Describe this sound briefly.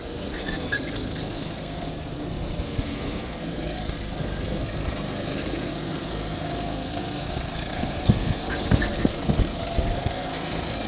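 Go-kart engines running on the track, their pitch rising and falling as the karts accelerate and brake through the corners.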